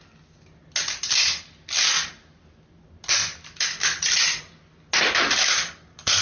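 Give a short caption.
Lever-action rifle being handled with dummy cartridges.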